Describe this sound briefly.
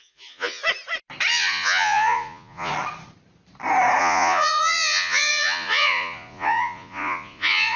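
Puppy whining and yipping.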